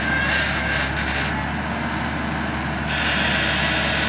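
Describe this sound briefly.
JCB JS-series crawler excavator's diesel engine running steadily under digging load.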